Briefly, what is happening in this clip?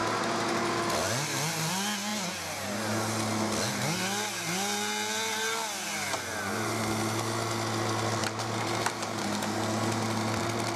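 Chainsaw engine running steadily at idle.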